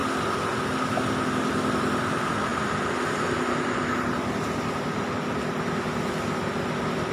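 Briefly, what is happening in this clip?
Toyota Avanza four-cylinder car engine in a jet boat idling steadily while the boat sits aground in the shallows, over the steady rush of the river.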